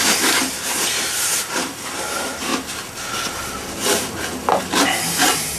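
A cloth towel rubbing and wiping a freshly washed fibreglass moulding dry, a steady scuffing with a few light knocks near the end.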